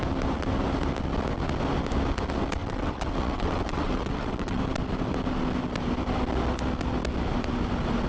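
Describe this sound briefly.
Motorcycle ridden at a steady cruise, its engine note holding even under a loud rush of wind over the helmet-mounted microphone.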